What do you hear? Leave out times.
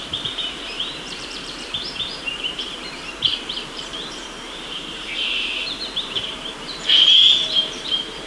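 Songbirds calling around a wooded pond: many short chirps and trills over a steady high-pitched hum.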